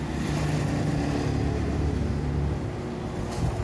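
Sewing machine running steadily as it stitches fabric, a low motor hum that eases off about three seconds in, with a brief knock shortly after.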